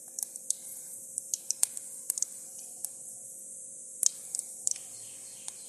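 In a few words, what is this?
frying cumin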